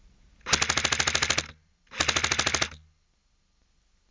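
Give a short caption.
Airsoft gun firing on full auto in a series of loud bursts of rapid strokes.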